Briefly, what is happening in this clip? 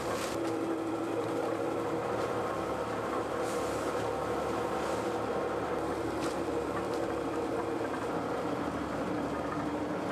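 Crackling and crunching as blocks of frozen fish paste (surimi) are handled and broken up in a steel bowl.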